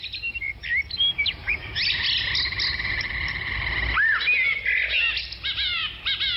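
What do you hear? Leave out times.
Several birds singing and calling at once: quick chirps, rapid trills and short curving whistles overlapping one another.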